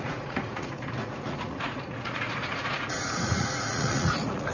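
Biological filter media poured into the plastic basket of a canister filter, a faint rattle and clatter. About three seconds in, a tap turns on and water runs into the sink with a steady hiss to rinse the media.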